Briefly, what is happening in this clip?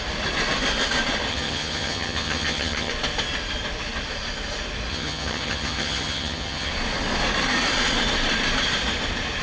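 Freight train of covered hopper cars rolling past close by.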